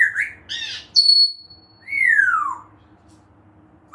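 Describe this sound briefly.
African grey parrot whistling.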